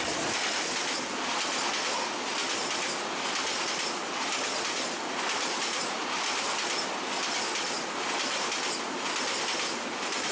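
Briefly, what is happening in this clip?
Passenger train coaches rolling over a steel truss bridge: a loud steady rumble with a regular clickety-clack of wheels over rail joints.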